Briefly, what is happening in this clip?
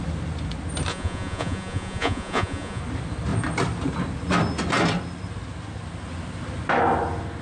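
Knocks and metallic clatter as the sheet-metal outer cover of an ELBA microwave oven is worked loose and slid off its chassis.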